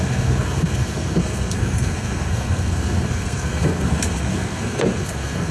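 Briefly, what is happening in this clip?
Pliers clicking against the metal latch parts inside a Ford Ranger's exterior door-handle housing.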